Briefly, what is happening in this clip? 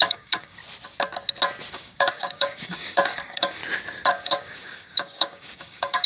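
A steel spanner clinks against the nuts and bolts of a pump's shaft coupling as the nuts are tightened.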